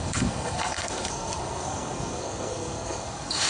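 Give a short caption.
Ryobi cordless drill drilling into a plastic truck bumper. Light handling clicks.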